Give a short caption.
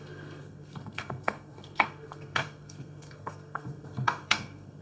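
Wooden spoon stirring raw chicken pieces through a wet marinade in a bowl: irregular squelches and clicks of the spoon against the bowl, over a faint steady hum.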